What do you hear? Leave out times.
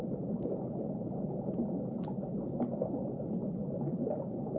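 Underwater ambience: a steady, dull wash of water noise with occasional faint clicks.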